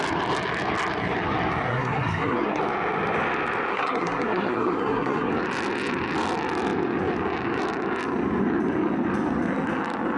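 F-16 fighter jet's single turbofan engine, a loud, steady jet noise as the aircraft flies an aerobatic display overhead.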